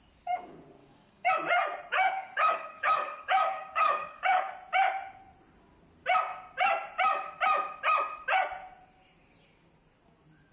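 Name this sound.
dog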